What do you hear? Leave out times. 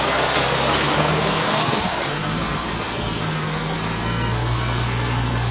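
Land Rover Discovery Td5's five-cylinder turbodiesel engine droning steadily as the vehicle wades through deep floodwater, its bow wave rushing and splashing along the body.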